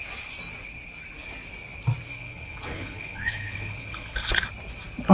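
A water buffalo gives a low, steady call a little over one and a half seconds in, lasting about two and a half seconds, over a steady high chirr of insects.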